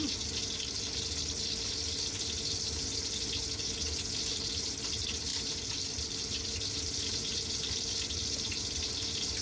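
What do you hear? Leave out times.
Steady hiss with a low hum underneath, unchanging throughout, with faint scattered clicks and smacks of someone eating rice and tofu by hand from a metal bowl.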